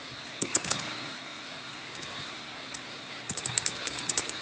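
Typing on a computer keyboard. A few keystrokes come about a second in, then a quick run of keystrokes in the last second and a half.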